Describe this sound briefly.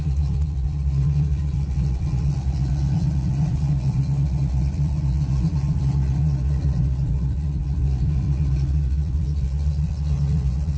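1981 Chevrolet Camaro Z/28's rebuilt V8, fitted with a 3/4 race cam, idling steadily.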